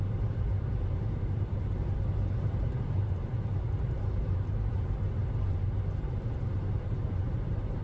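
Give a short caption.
Steady road noise of a car cruising at highway speed, heard from inside the cabin: a constant low rumble of engine and tyres.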